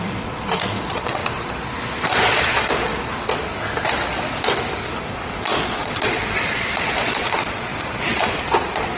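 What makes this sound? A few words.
plastic trays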